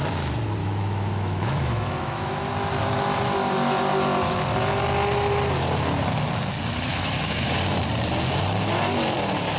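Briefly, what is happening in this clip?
Modified Dodge Ram mud-bog truck's engine revving hard, its pitch rising and falling several times as it pushes through deep mud.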